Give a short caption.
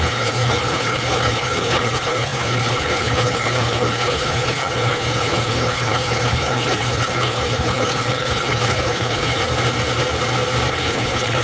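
Super 8 film projector running steadily: a constant mechanical whirr with a steady hum and hiss, unchanging throughout.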